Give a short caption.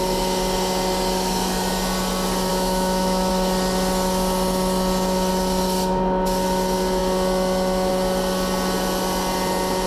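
Spray-booth ventilation running with a steady hum, under the hiss of a compressed-air gravity-feed paint spray gun spraying a car body.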